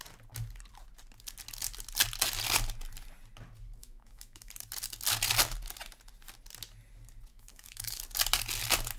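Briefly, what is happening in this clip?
Foil wrappers of Upper Deck Series 1 hockey card packs being torn open and crinkled by hand, one pack after another.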